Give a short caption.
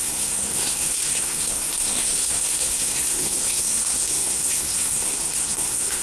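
Hot oil sizzling steadily under pieces of fried katla fish in a nonstick pan, with scattered sharp crackles and clicks as a spatula lifts the pieces out.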